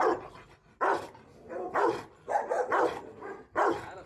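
Large dog barking repeatedly, about once a second, six barks in all. The barking comes from a caged guard dog that the handler at its door says hates him.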